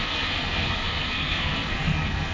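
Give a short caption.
Steady running noise of a moving vehicle: a low rumble under a broad, even hiss.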